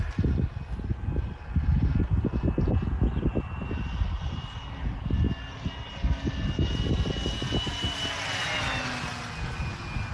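High whine of an RC airplane's 2216 brushless electric motor on 4S swinging a 10x7 propeller, flying overhead; the whine swells and then drops in pitch as the plane passes near the end. Wind buffets the microphone in irregular gusts throughout.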